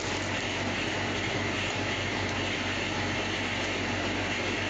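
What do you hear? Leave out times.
Packaging machinery running: a loud, steady mechanical noise with a low hum and fast clicking.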